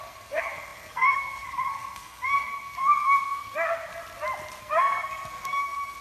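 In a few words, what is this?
dog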